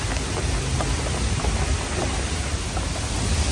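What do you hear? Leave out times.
Steady rush of a waterfall pouring into a canyon pool.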